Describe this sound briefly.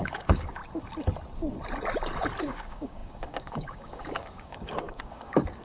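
A small catfish splashing at the surface beside a plastic kayak as it is hauled in on the line, with irregular knocks and thumps against the hull.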